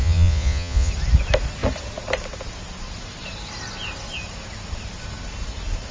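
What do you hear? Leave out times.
Outdoor ambience: wind gusting on the microphone in low rumbling swells, with short high bird chirps now and then.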